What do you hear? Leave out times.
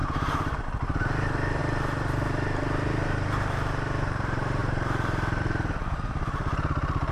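Royal Enfield Himalayan 450's single-cylinder engine running while the bike is ridden, its pitch rising and falling as the throttle is opened and closed.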